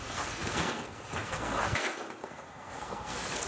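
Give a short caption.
Cardboard boxes being handled and slid out of a car's cargo area.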